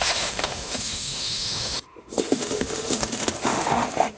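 Disposable butane lighters crushed under a car tyre, gas hissing out steadily for about two seconds and then cutting off abruptly. A car tyre then crushes green produce, with dense crackling and crunching that dies away near the end.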